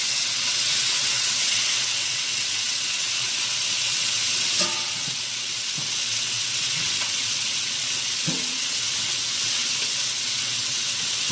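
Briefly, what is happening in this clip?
Cold chicken pieces sizzling in a smoking-hot cast iron frying pan, a loud, steady hiss of frying.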